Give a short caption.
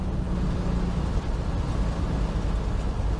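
Cessna 182S's six-cylinder Lycoming engine and propeller heard from inside the cabin, running steadily.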